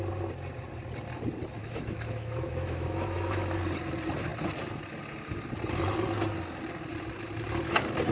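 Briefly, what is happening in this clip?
Diesel engines of a JCB 3DX backhoe loader and a Mahindra 415 DI tractor running, the engine note rising and falling as the machine is worked.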